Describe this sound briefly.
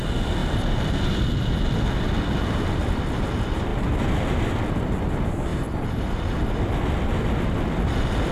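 Airflow buffeting the microphone of a camera carried on a paraglider in flight: a steady, low rumble of rushing wind.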